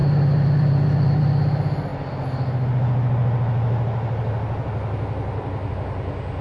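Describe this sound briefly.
Diesel-hauled passenger train approaching and passing close by.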